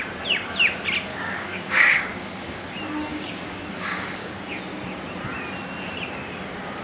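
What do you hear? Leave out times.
Birds calling in short chirping bursts over a steady outdoor background hum, with a few sharp clicks.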